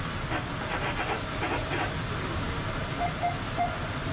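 SunRail commuter train running, a steady rumble with no rise or fall.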